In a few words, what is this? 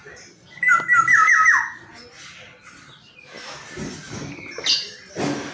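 oriole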